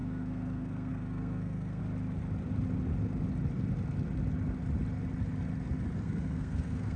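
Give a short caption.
An engine running steadily with a low, even hum.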